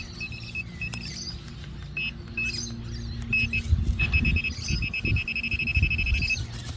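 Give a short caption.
Handheld metal-detecting pinpointer probe beeping at a high pitch in short bursts that break into fast, even pulsing as its tip closes on a buried target, with low rustles and knocks of the probe pushed through the grass.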